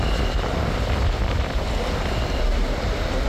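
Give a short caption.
Strong wind buffeting the microphone: an uneven low rumble.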